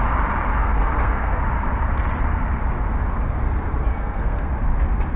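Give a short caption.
Steady hum of road traffic.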